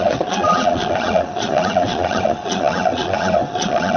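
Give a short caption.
Home-built CNC coil winding machine running its program, its motors turning a motorcycle alternator stator while winding very fine 0.14 mm copper wire onto the source coil: a steady, wavering machine whine with a buzzing, rasping edge.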